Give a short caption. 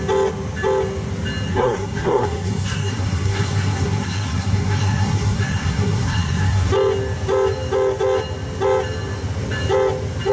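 Amtrak passenger train's diesel locomotive sounding its horn.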